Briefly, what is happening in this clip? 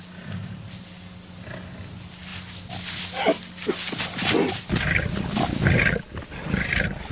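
Lionesses growling over a freshly killed zebra. The growls are low and rough.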